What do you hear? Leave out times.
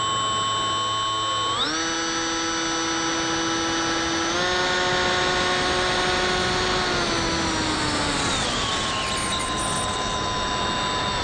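Electric motor and propeller of a Bixler 3 FPV model plane, heard through its onboard camera: a steady whine over a hiss of rushing air.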